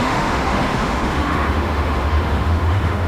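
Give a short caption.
Tram in motion, heard on board: a steady rolling and running noise.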